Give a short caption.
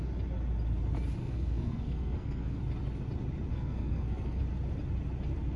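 Semi-truck engine running at low speed as the rig slowly manoeuvres, heard from inside the cab as a steady, loud low drone.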